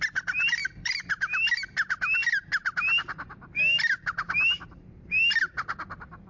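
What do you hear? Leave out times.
Grey francolin (teetar) calling.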